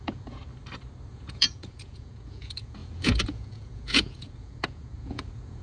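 Socket and extension working the battery hold-down bolt: scattered light metallic clicks and creaks, with two louder knocks in the middle.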